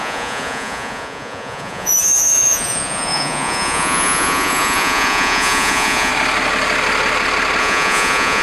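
Double-decker bus pulling in to a stop: a brief high brake squeal with a hiss about one and a half seconds in, then the engine idling steadily at the stop.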